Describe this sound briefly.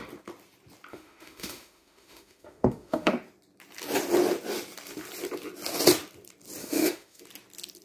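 Tape being picked at and peeled off a cardboard shipping box, with crinkling, tearing and a few knocks from the box being handled.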